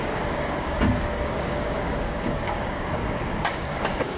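Workshop ambience in a helicopter assembly hangar: a steady mechanical rumble with a sharp knock about a second in and a few lighter metallic clicks near the end.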